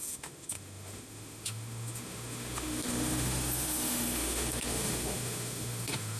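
A motor vehicle passing by: an engine rumble that swells over a couple of seconds, peaks in the middle and fades away again. A few sharp clicks of forks on the plate sound over it.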